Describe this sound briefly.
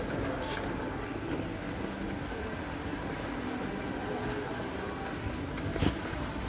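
Supermarket crowd noise: indistinct shoppers' chatter over a steady low rumble.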